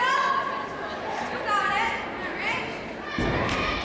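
Spectators' voices and chatter echo in a large gym. About three and a half seconds in there is a dull thud as a gymnast's body comes down on the balance beam.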